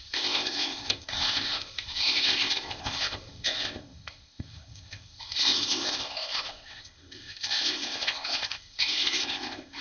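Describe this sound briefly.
Metal spoon stirring sugar and water in a pot to make sugar syrup: the liquid swishes, and the spoon scrapes and clinks against the pot in irregular strokes.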